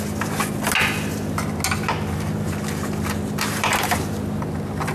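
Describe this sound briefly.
10 mm hand wrench clinking against a bolt and the surrounding metal while the bolt on the radiator fan assembly is worked loose: a handful of sharp, irregular metallic clicks over a steady low hum.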